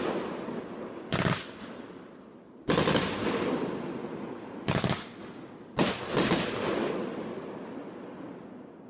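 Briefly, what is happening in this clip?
Aerial firework shells bursting overhead: about ten sharp bangs, some in quick pairs, each trailing off in a long echoing rumble.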